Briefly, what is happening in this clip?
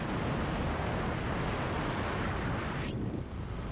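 Wind buffeting the microphone of a moving bike.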